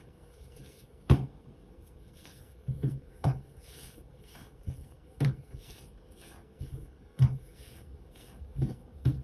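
Soft, irregular thumps and taps of hands rolling and pressing soft dough strands against a wooden tabletop, about ten in all, the loudest about a second in and again about three quarters through.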